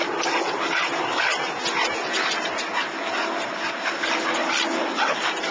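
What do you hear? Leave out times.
Dogue de Bordeaux (French Mastiff) whimpering.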